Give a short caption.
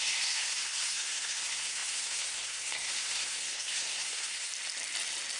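Beef sirloin steak sizzling in an oiled grill pan.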